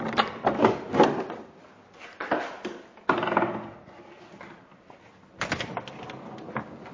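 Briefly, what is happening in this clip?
A door being unlatched and pushed open: rattling clicks and knocks from its latch, handle and frame, coming in several bursts with short pauses between them.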